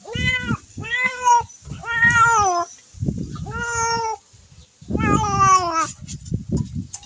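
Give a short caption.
Cat meowing over and over: about six separate meows, each arching up and down in pitch, two of them longer and drawn out, with a low rumble between them.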